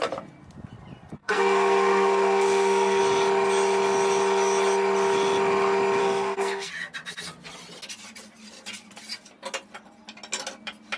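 A table-mounted spindle sander runs with a steady hum for about five seconds, starting and stopping abruptly, as a wood strip is sanded against the drum. After it, a hand plane shaves a wood strip in a series of short, irregular rasping strokes.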